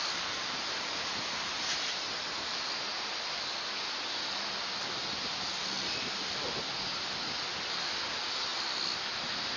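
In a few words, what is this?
insects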